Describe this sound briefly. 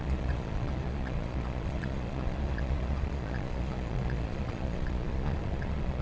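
Car running, heard from inside the cabin.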